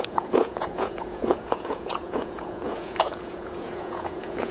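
Close-miked biting and chewing of a crispy breaded fish stick: a quick run of sharp crunches for about three seconds, then softer chewing.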